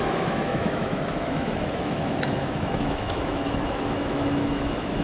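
Busy city-street traffic noise, steady throughout, with a low engine hum from a vehicle that comes in about halfway through.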